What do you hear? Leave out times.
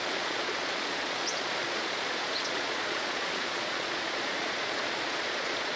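Rushing water running in a steady, even hiss with no breaks. About eight short, high ticks are scattered through it.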